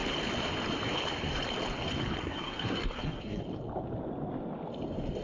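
Rushing whitewater of a mountain river around an inflatable raft, with wind buffeting the microphone. A single knock about halfway through, after which the sound turns duller for a couple of seconds.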